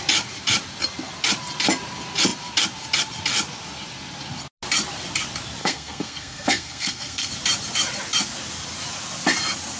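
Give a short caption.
Cleaver slicing lemongrass stalks on a round wooden chopping block.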